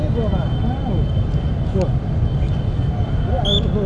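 Open-air ground ambience: faint distant voices and chatter over a low rumble, with a faint steady high tone and one short, high chirp near the end.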